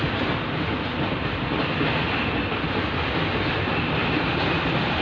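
Steady rushing wind noise, with gusts buffeting the microphone as a fluttering low rumble.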